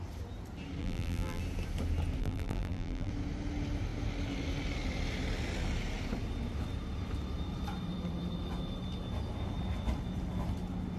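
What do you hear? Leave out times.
Low running hum of Croydon trams at street-level stops, mixed with city traffic and buses.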